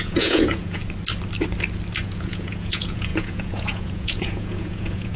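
Chewing a mouthful of rice by hand-fed bites: scattered short wet mouth clicks and smacks, the loudest about half a second in. A steady low hum runs underneath.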